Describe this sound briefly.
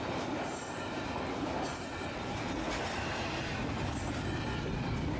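Double-stack container well cars of a long freight train rolling past, their wheels running and clattering steadily on the rails. A faint high wheel squeal comes through at times.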